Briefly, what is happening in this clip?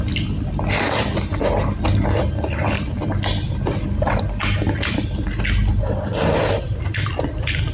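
Close-up chewing and biting sounds of a person eating spicy chicken curry and rice by hand, a dense run of rapid wet mouth clicks.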